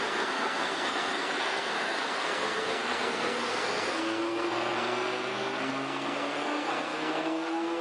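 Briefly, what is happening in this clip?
Lamborghini Gallardo LP560-4's V10 on its stock exhaust, making a full-throttle pull on an all-wheel-drive chassis dyno.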